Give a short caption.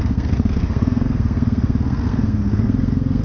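Sport ATV engine running loud as the quad is ridden along a dirt trail, revving up and easing off several times.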